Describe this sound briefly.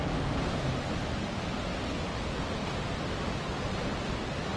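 Steady rushing of Ryūzu Falls, water cascading over rocks into a pool, starting abruptly a moment in after a brief silence.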